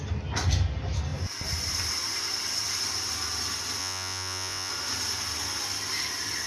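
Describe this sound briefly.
A few sharp knocks of wooden parts being fitted together.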